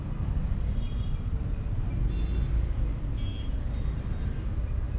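Suzuki Gixxer SF motorcycle riding at low speed: a steady low rumble of its single-cylinder engine and road noise.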